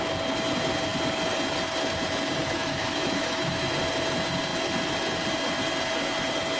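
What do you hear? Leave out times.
Helicopter engine and rotor noise heard inside the cabin in flight: a steady, dense drone with a constant whine.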